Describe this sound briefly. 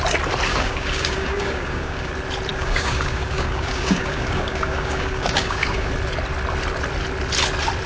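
Strong wind rumbling on the microphone over choppy water lapping against a kayak's hull, with scattered small splashes and knocks and a faint steady hum underneath.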